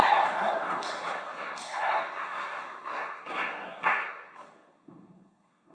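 Applause in a church: a few loud, close hand claps at the start over the congregation's clapping, which dies away by about five seconds.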